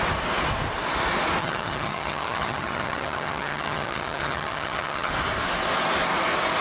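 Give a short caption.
Gulfstream business jet's twin rear-mounted turbofan engines running at taxi power.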